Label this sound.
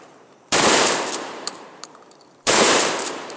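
shotgun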